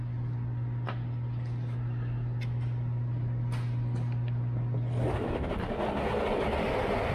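Electric radiator cooling fan run off a 12-volt power-tool battery: a few light clicks as the wire terminals are touched to the battery, then about five seconds in the fan starts and runs with a steady rush of air.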